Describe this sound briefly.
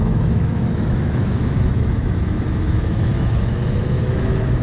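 Yamaha YZ125's single-cylinder two-stroke engine running while riding, its pitch rising several times as the throttle opens and it pulls through the revs.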